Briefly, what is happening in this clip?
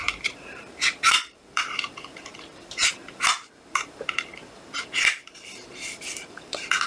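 Plastic drinking straw being bitten flat between the teeth to make a reed.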